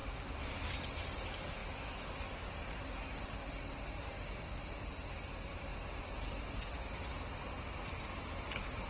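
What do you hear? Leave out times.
Insects chirring in a steady, high-pitched chorus.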